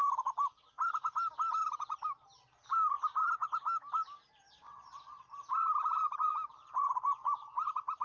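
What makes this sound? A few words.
zebra dove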